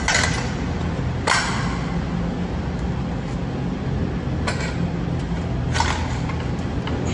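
A few sharp metallic clinks over a low steady hum: four short strikes, the loudest about a second in.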